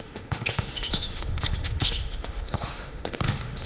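A basketball dribbled hard on an outdoor court: a quick, irregular run of bounces, with a few short high squeaks that are likely sneakers on the court surface.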